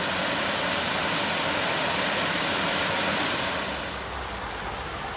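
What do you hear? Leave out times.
Small waterfall on a stream, water rushing and splashing in a steady hiss.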